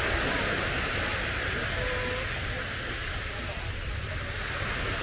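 Beach ambience: surf washing on the shore with indistinct voices of people, and wind buffeting the microphone as a steady low rumble.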